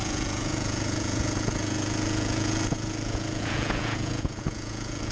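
Motorcycle engine running at a steady, low road speed, heard from on the bike as it rolls along a gravel lane.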